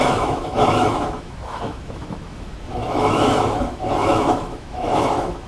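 Electric sewing machine stitching a vinyl headrest cover, running in several short bursts that start and stop, the longest about a second at the start.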